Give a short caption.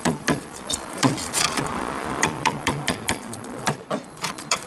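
Rusted steel wheel arch of a Triumph Dolomite being poked and prodded: an irregular string of sharp taps, clicks and knocks of metal on rotten, corroded sheet steel.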